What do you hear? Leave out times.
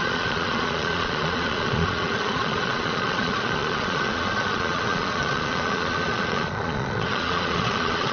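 A few light metallic clicks as parts are handled.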